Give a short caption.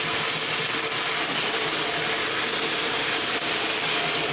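Chopped onion sizzling in hot mustard oil in a wok.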